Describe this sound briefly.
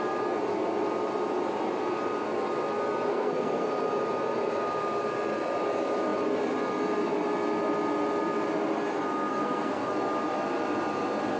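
Late-1980s Kirby Heritage II upright vacuum cleaner running steadily with its Rug Renovator shampoo attachment as it is worked over carpet: a constant motor rush with a steady high whine.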